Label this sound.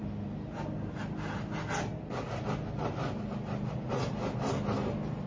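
hand saw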